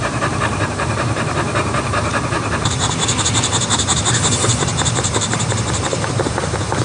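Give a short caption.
Boxer dog in labour panting rapidly and steadily.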